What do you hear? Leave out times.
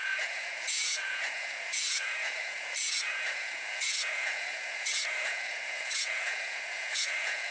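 Woodland Mills sawmill blade sharpener grinding a bandsaw blade unattended.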